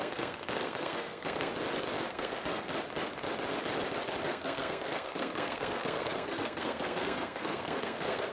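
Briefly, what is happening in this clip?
Rows of firecracker strings laid along a road going off together: a dense, unbroken rattle of rapid bangs at a steady, loud level.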